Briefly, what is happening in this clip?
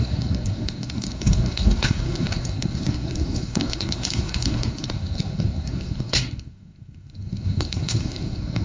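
Wood fire burning in a stone fire pit, crackling with scattered sharp pops over a steady low rumble.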